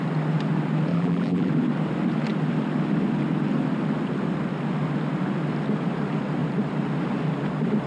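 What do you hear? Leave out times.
Water rushing along a moving kayak's hull.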